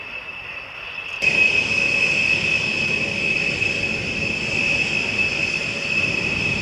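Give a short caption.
Turbofan engines of a Rockwell B-1 Lancer bomber running on the ground: a steady high whine over a broad jet rumble.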